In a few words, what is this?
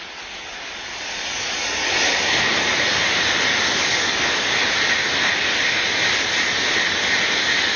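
high-speed train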